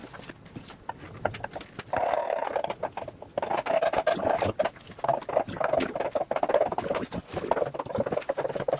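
Rapid, irregular hammer taps on the metal front timing cover of a Jaguar 2.4-litre engine as it is driven into place. The tapping starts about two seconds in and stops a little before the end.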